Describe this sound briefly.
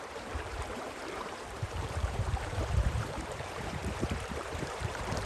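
The Spree river's running water rushing and gurgling in a steady wash.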